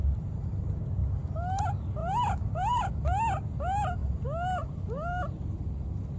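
A baby monkey crying out in a string of about seven short, pitched calls, each rising then falling, about two a second; these are the calls of a young monkey looking for its companion.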